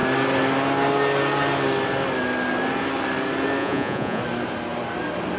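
Handheld two-stroke gas leaf blower running at high speed. Its engine note wavers slightly, dipping about three and a half seconds in.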